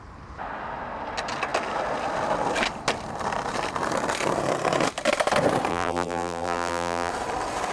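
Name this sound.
skateboard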